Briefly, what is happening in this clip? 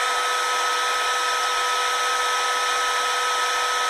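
A small motor running with a steady, unchanging whir and several constant whining tones.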